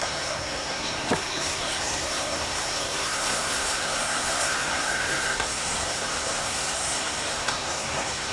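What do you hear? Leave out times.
Shallow river flowing over riffles: a steady wash of water, with a thin, steady high whine over it for most of the time and a few sharp clicks.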